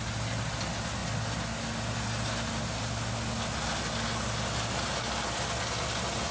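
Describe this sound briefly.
John Deere 6620 Turbo combine harvesting corn: its turbocharged diesel engine and threshing machinery run with a steady low pulsing drone that grows slowly louder as it comes closer.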